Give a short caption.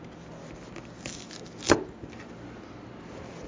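A Japanese kitchen knife slicing through a raw carrot and striking the wooden cutting board.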